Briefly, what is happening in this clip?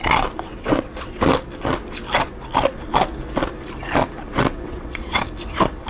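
Clear ice cubes being bitten and chewed, close-miked: a continuous run of sharp, cracking crunches in quick succession.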